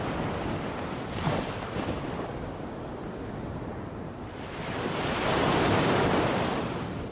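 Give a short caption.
Waves washing in.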